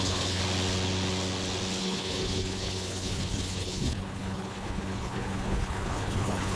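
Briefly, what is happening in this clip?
Ego Select Cut XP 56-volt battery lawn mower running with its blades engaged, cutting grass: a steady electric motor and blade hum that dips in pitch and climbs back up a few times.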